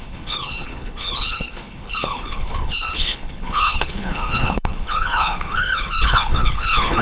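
A flock of birds calling, many short calls overlapping at several a second. A sharp click comes about four seconds in, and a rushing hiss rises near the end.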